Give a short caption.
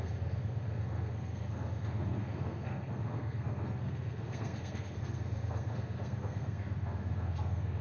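Steady low drone of a ship's engines and machinery heard inside the wheelhouse while underway, with light rattling and clicking throughout.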